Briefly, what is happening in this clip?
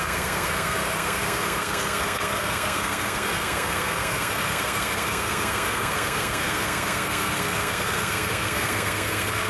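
Heavy diesel engine of earthmoving machinery running under changing load.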